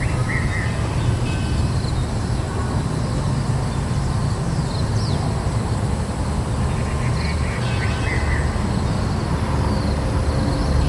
Paper Dome, Taomi, Nantou County - Birds singing
Birds singing, Bell hit, A small village in the evening
Zoom H2n MS+XY